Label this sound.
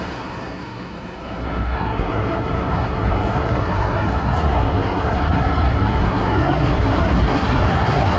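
diesel locomotive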